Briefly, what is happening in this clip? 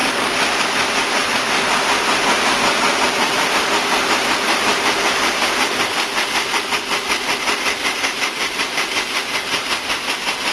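Servo-driven multi-needle quilting machine running at a steady speed, its rows of needles stitching with a rapid, even clatter over a hiss.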